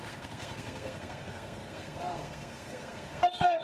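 Steady street traffic noise, an even background rumble of passing vehicles, with a brief faint pitched tone like a horn about two seconds in.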